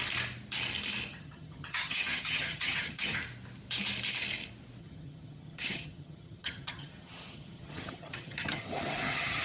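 Pocket-sized RC toy car's tiny electric motor whirring faintly in short spurts of a fraction of a second each as it is driven in bursts across a wooden tabletop, about a dozen times. Near the end comes a brief rustle of handling.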